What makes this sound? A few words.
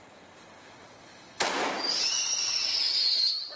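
fireworks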